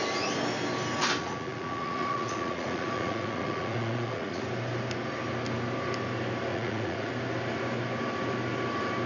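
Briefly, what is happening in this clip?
Original US Elevator hydraulic elevator running through a trip.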